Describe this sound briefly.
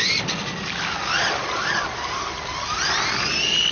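Tamiya Clodbuster RC monster truck's electric motors and gear drive whining, the pitch rising and falling again and again as it speeds up and slows down, over the hiss of its tyres on wet asphalt.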